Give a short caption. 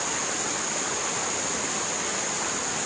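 Mountain stream swollen after heavy rain, flowing fast: a steady, unbroken roar of rushing water.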